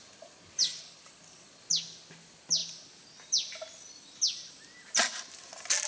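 A machete blade scraping down a standing green bamboo pole in quick strokes, about one a second, each a short falling swish. There is a single sharp knock a little after five seconds in.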